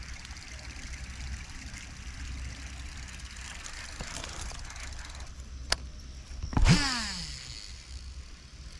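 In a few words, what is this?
fishing reel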